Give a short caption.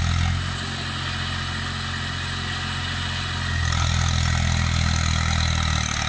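Eicher 380 tractor's diesel engine running steadily under load as it ploughs through a flooded, muddy field.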